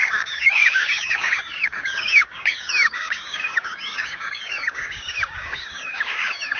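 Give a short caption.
Din of a pelican and cormorant breeding colony: many birds calling at once, short overlapping calls running on without a break.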